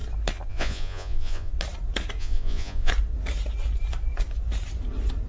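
A deck of tarot cards being shuffled by hand: a run of irregular light card clicks and flicks over a low steady hum.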